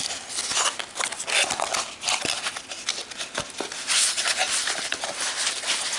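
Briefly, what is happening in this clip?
A cardboard product box opened by hand: fingers prying at the flap give clicks and scraping.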